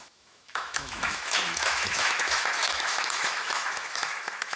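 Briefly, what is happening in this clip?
Audience applauding.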